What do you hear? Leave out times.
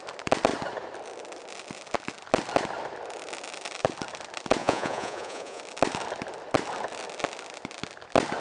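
Fireworks display: a fast run of sharp bangs over a haze of crackling.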